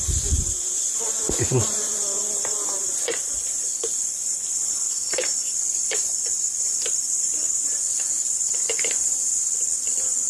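A steady, high-pitched chorus of insects buzzing, with a few scattered sharp clicks and knocks, the loudest about three and five seconds in.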